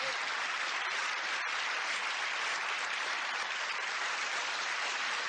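Audience applauding: a full, steady round of clapping.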